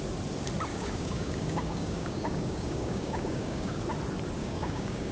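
Mute swan feeding with its head under water. There are short faint sounds about every half second over a steady low rumble.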